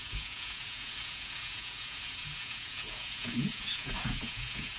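Duck breast sizzling steadily in a frying pan: an even frying hiss.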